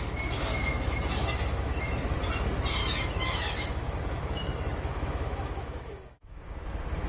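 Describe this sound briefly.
Diesel locomotive running on the line, with a strong low engine rumble and high-pitched squeal from the wheels on the rails.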